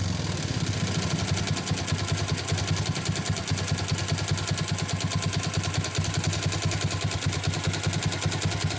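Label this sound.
motorcycle engine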